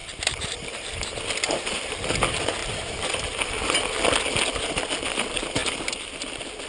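Mountain bike riding over a dirt trail: steady tyre rumble with frequent rattles and knocks from the bike over bumps, loudest about halfway through.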